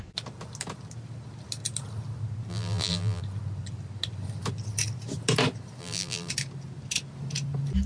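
Small screwdriver turning a screw into a 3D-printed PLA magazine shell, with scattered light clicks and ticks of plastic parts being handled, and one louder knock about five seconds in.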